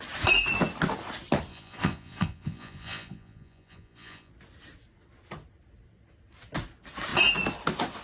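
Baseball bat hitting a ball off a batting tee twice, about seven seconds apart: each a sharp crack with a brief ringing ping, followed by several smaller knocks as the ball and tee rattle.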